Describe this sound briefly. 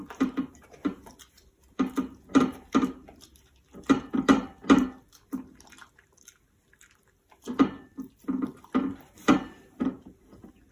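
Two dogs licking crumbs off paper plates.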